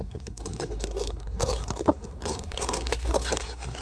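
Strands of fireball baroque pearls being handled: the pearls click and rattle against one another among soft rustles from the hands, with one sharper click about two seconds in.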